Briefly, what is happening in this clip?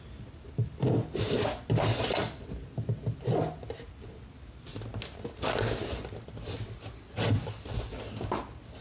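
Folding knife slitting the packing tape and cardboard of tackle-box shipping packages, a series of irregular short scrapes and rustles as the boxes are cut and pulled open.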